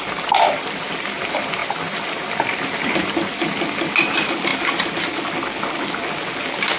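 A pan of vegetable curry bubbling steadily on a gas stove, with a few metallic clinks of a steel spatula against a steel kadhai. The loudest is a ringing clink about half a second in, and smaller taps come around the middle and near the end.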